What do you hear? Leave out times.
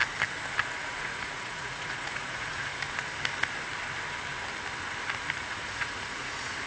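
00 gauge model train running along its track, heard from a camera riding on the train: a steady rolling hiss of wheels on rails with scattered sharp clicks and a faint low hum.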